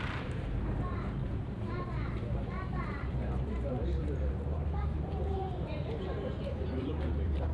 Soundscapes > Urban
Cardiff - Into The Castle Grounds
fieldrecording, City, urban, Cardiff, Citycentre